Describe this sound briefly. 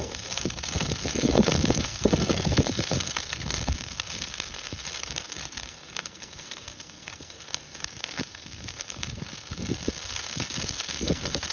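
Handheld spray fireworks burning with a loud, steady hiss and scattered sharp crackles and pops.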